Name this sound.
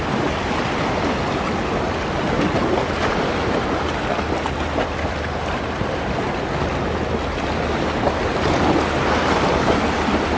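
sea waves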